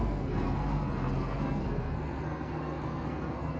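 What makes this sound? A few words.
tractor engine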